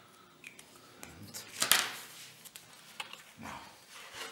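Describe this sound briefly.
Handling noises from a model glider wing on a workbench: scattered rubs, taps and light knocks.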